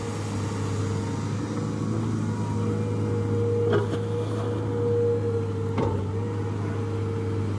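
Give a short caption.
Diesel engine of a CAT 307-based amphibious excavator running steadily under working load as its long-reach arm digs mud from a canal. A whining tone rises in level several times as the machine works, with a few faint knocks.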